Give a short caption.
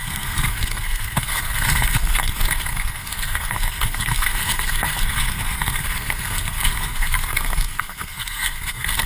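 Mountain bike descending a rough dirt singletrack, heard from an onboard camera: wind rumbling on the microphone and tyres running over dirt, with frequent clicks and knocks as the bike jolts over bumps.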